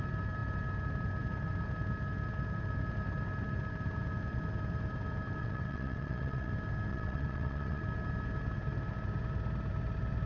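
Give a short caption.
Helicopter heard from on board: a steady low rumble with a constant high whine of a few fixed tones.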